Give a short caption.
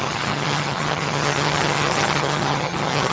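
Lake passenger ferry underway: a steady low engine hum under the rush of water along the hull and wind on the microphone.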